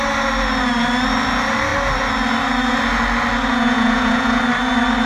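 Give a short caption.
Steady buzzing whine of a 250-size quadcopter's four MultiStar 2150 Kv brushless motors spinning Gemfan 5-inch props, heard from the onboard camera, its pitch wavering up and down with throttle.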